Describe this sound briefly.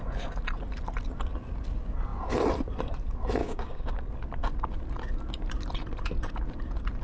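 Close-miked eating of saucy rice noodles: wet chewing and smacking clicks, with several louder slurps.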